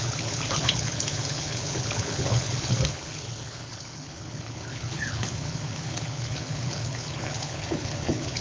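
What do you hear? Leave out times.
Corn fritters deep-frying in a pan of hot oil: steady sizzling with scattered clicks and pops.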